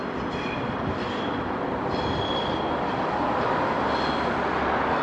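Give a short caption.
Network Rail test train, a DBSO driving trailer worked with Class 37 locomotive 37175, approaching over curving track: steady running rumble growing a little louder, with on-and-off high-pitched wheel squeal.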